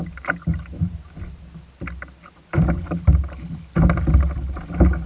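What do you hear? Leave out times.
Hooked bluefish splashing at the surface beside a plastic kayak, with a string of irregular knocks and clicks of gear being handled.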